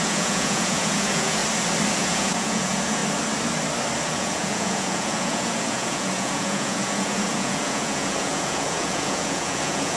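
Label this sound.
hiss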